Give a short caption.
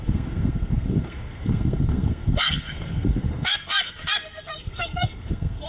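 Small dog barking excitedly in short, high-pitched calls, in clusters, during an agility run, over a low rumble of wind on the microphone.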